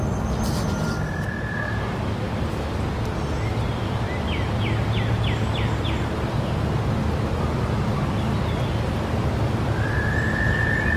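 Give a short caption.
Frogs calling.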